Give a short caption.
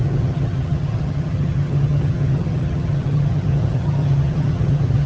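A steady low mechanical hum at a constant pitch, with no changes in speed or load.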